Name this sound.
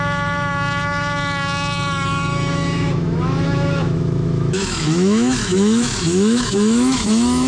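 snowmobile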